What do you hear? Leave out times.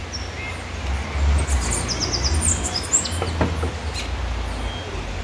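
Small birds chirping.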